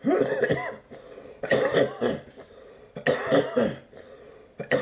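A man coughing in four loud bouts about a second and a half apart, brought on by too big a hit of smoke from a bong.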